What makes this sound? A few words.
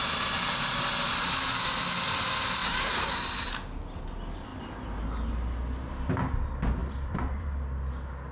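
drill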